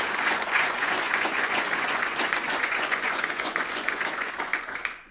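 Applause: many people clapping together, dying away about five seconds in.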